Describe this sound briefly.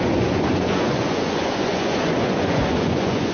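Ocean surf breaking and washing up a sandy beach.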